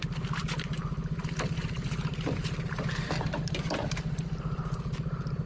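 An engine running steadily with a fast, even low pulse, with scattered clicks and knocks over it, the loudest about four seconds in.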